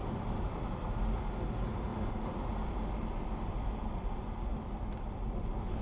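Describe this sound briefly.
Audi TT RS's 2.5 TFSI five-cylinder engine accelerating hard, pitch climbing and dropping back at each upshift, over steady tyre and road noise.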